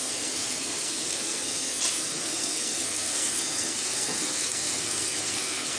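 Diced onion, carrot, beans and potato sizzling in hot oil in an aluminium pressure cooker, a steady frying hiss, with a single light tap about one and a half seconds in.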